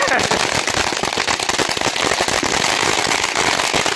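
Ground firework crackling on the pavement: a dense, rapid, unbroken string of small pops.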